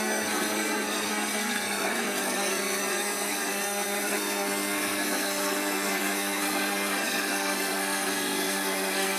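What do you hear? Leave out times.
Hengdian cordless angle grinder running at a steady pitch while its cut-off disc cuts through thin steel angle iron.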